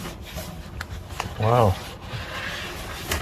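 Rustling and rubbing of a large sheet of thick vinyl guitar-skin decal and its paper packaging as it is handled, with scattered light clicks and crinkles.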